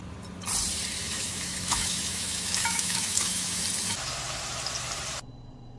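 Minced garlic, sliced red chilli and leek sizzling in oil in a wok, a steady hiss with scattered small pops. It starts about half a second in, eases slightly, and cuts off suddenly near the end.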